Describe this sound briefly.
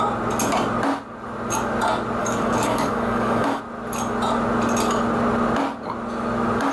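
Rapid clinking and clanking of metal hand tools, sped up in time lapse, as a C-clamp is cranked down on a socket to press a caster bearing into its housing, over a steady low hum.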